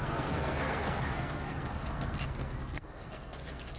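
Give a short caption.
A vehicle passing.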